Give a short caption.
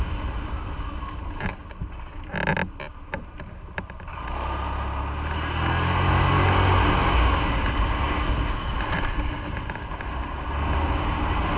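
Motorcycle engine running while riding, with wind and road noise; its low engine note swells several times as it pulls away and eases off.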